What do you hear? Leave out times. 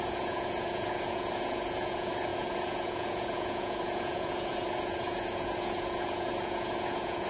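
Air compressor running steadily with a constant hum, supplying a paint spray gun.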